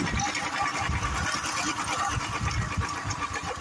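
A small engine running steadily in the background, a faint even drone, with irregular low rumbles on the microphone over it.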